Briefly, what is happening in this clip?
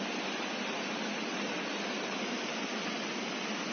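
Rocky stream flowing over stones and small rapids: a steady, unbroken rush of water.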